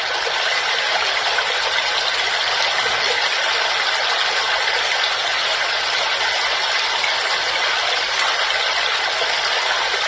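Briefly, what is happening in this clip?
Waterfall: the steady rush of falling water, an even hiss with little deep rumble and no breaks or changes.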